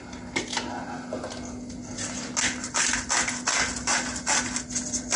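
Hand-twisted salt grinder being turned over a pan, a crunchy ratcheting grind of salt crystals starting about two and a half seconds in and repeating three to four times a second.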